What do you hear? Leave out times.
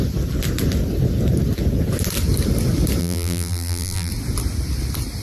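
Wood campfire crackling, with irregular sharp pops and snaps over a low steady rumble.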